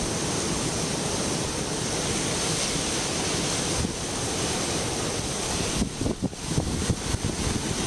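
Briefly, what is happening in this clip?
Pacific Ocean surf breaking and washing through rocks as a steady rush of water and foam.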